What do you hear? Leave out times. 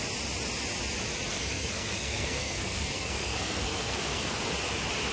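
Soochipara waterfall's falling water: a loud, steady rush of noise.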